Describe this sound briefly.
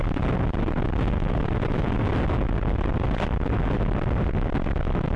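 Steady rush of wind and running noise from a motor scooter riding at speed. Loud and unbroken, with no clear engine note standing out.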